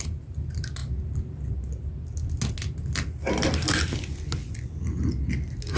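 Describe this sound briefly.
Eggshells cracking and crunching as eggs are broken open by hand over a bowl of flour.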